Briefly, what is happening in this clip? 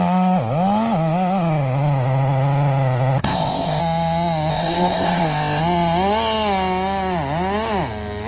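Chainsaw cutting through the base of a huge cottonwood, its pitch dipping and recovering again and again as it bogs in the cut, over the low steady hum of a heavy machine's engine.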